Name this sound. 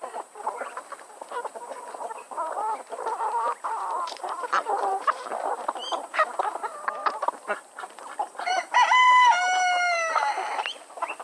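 chicken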